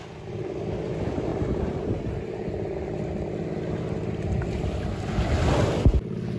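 Wind buffeting the microphone over shallow surf, with water sloshing and a low steady hum underneath. Near the end the noise swells and cuts off abruptly.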